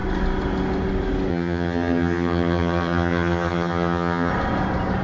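A steady low mechanical hum with a constant tone, over the general noise of a busy pedestrian street with faint voices of passers-by.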